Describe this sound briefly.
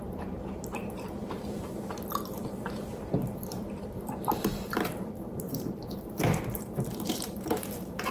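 Eating sounds: a metal fork clicking and scraping on the wooden tray and beef bone while stewed beef is pulled off, with soft chewing between. The clicks are scattered.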